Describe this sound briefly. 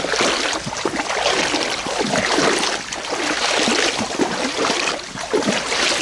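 Small boat being paddled through dense rice stalks: irregular swishing and rustling of stalks against the hull, with water splashing.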